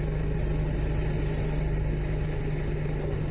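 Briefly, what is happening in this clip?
Pushback tug's engine running steadily as it drives across the apron, heard from inside the cab, with a steady low hum.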